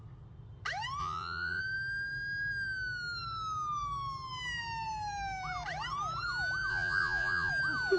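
Siren wailing: a tone that rises sharply about a second in and then slides slowly down, followed by a second rising wail joined by a fast warbling yelp of about two and a half sweeps a second.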